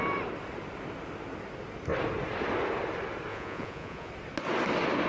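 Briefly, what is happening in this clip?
Aerial firework shells bursting one after another.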